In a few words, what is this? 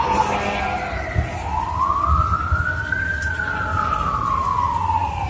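siren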